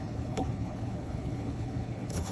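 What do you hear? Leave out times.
Light handling of the light bar's hardware.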